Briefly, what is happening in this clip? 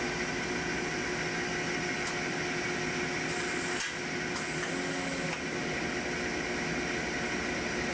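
Hardinge CHNC4-16C CNC chucker running its demonstration program.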